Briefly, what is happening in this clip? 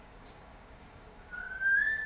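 Macgregor's bowerbird singing.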